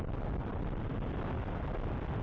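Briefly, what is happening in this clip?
Wind buffeting the microphone of a camera on a moving bicycle: a loud, steady rushing rumble.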